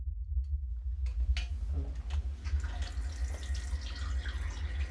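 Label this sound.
water tap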